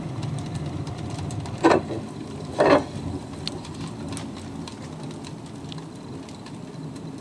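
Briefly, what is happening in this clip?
Wood fire burning in a cast iron wood-burning stove: a steady low rumble of the fire drawing.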